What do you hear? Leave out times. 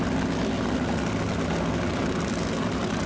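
Top Fuel Funny Car's supercharged, nitromethane-burning V8 idling with a loud, steady, lumpy note.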